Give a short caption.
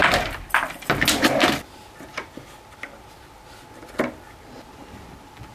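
Bamboo roll-up blind being raised by its cord.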